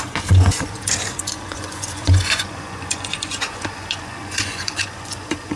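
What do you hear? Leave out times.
Cordless drill drilling into the diecast metal baseplate of a Matchbox model car: two runs with a steady motor whine.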